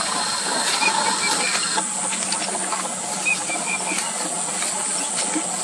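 Grassland ambience: a steady high hiss, with a distant bird giving a short run of quick, high notes about a second in and again at about three and a half seconds.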